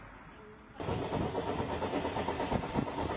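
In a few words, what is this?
skateboard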